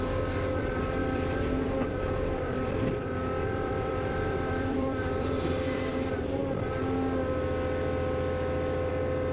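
Cat 390F excavator's diesel engine running hard under load, with the hydraulic pump whining. Steady whining tones come and go and shift slightly in pitch as the hydraulic valves are worked.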